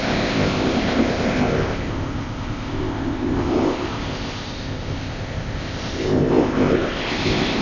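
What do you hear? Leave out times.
Automatic drive-through car wash heard from inside the car's cabin.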